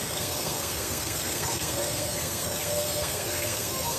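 Ribeye steak sizzling steadily in a hot pan.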